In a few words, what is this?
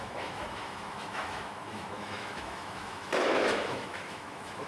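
sparring impacts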